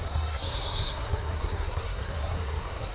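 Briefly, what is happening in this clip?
Forest ambience: small songbirds chirping and calling.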